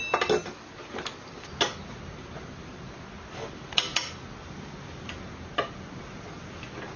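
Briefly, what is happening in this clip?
Hand tools and metal parts clinking, clicking and knocking as a gasoline generator's alternator is taken apart: connectors unplugged, a socket wrench on a long extension turning out the through-bolts, and the housing worked off the stator.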